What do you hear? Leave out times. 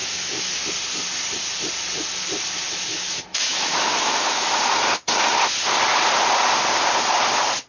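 Compressed-air gravity-feed spray gun hissing steadily as it sprays surfacer primer onto body panels. The hiss is broken by several brief gaps.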